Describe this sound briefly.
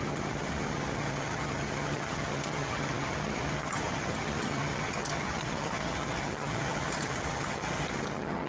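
Footsteps crunching over dry leaves, twigs and stones on a woodland path, with scattered snaps and clicks over a steady rushing background noise.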